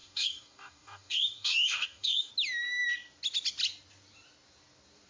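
Javan myna singing a varied burst: quick sharp calls, then harsh notes and a long whistle that drops in pitch and holds, ending in a few clicks. It falls quiet about three and a half seconds in.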